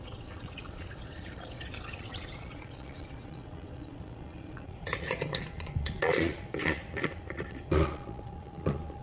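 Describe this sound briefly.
Water poured into a glass blender jar of sliced ginger and lemon, a faint steady pour.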